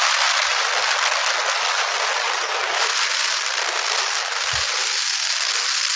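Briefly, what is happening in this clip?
Wind and road noise rushing over the microphone of a car moving at freeway speed: a steady, crackly hiss.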